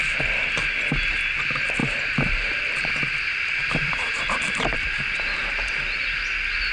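A steady, high insect chorus, with scattered light clicks and taps of a fillet knife cutting a small redfin perch on a wooden chopping board. The sharpest click comes about four and a half seconds in.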